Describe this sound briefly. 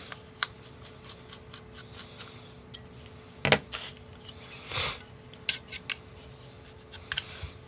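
Sharp clicks and clacks of carbon-fibre drone frame plates and arms knocking together as they are handled and fitted, scattered through.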